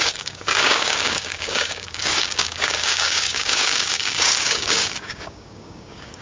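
Plastic packets of lantern mantles crinkling as they are handled and sorted, a run of rustles that dies down about five and a half seconds in.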